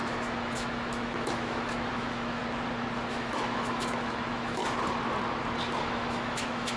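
Tennis balls struck by racquets and bouncing on a hard court during a rally: a few sharp pops, the loudest about five seconds in, over a steady hum of the indoor hall.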